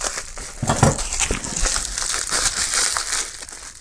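Plastic bubble wrap crinkling and crackling as a wrapped bundle is handled and cut open with scissors, with one sharp thump about a second in.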